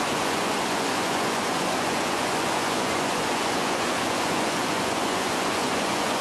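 Whitewater rapids, a loud, steady rushing roar of churning water.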